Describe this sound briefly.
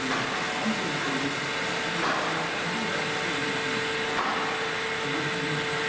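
Vacuum forming machine running with a steady hiss and a steady hum, while irregular knocks and clanks come through over the first two-thirds.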